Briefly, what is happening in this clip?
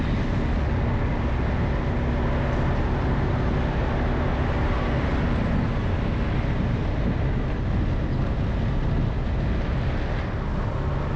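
Steady road noise from a vehicle driving through city traffic, with a low engine hum underneath.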